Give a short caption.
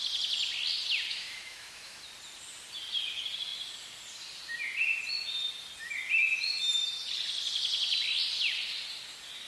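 Songbirds calling in the trees.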